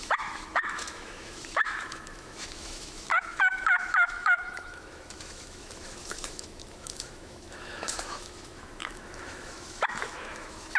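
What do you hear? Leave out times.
Hen turkey sounds made on a mouth call.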